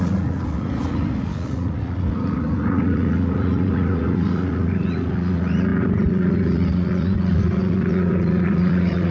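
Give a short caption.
Engine of a river cruise boat running steadily as the boat passes at low speed.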